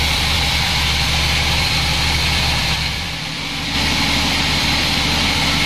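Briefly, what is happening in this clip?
Homemade band sawmill running steadily as its vertical blade cuts lengthwise through a log, a constant machine drone with a low hum.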